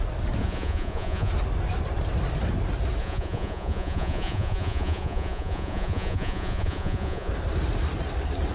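Train rolling past, with a steady heavy rumble and the clatter of wagon wheels over the rails.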